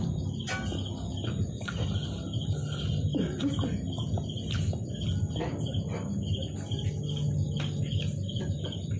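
Close mouth sounds of eating noodles: chewing and slurping, with scattered sharp clicks and a short falling sound about three and a half seconds in. Insects chirp in an even rhythm, about three chirps a second, behind them.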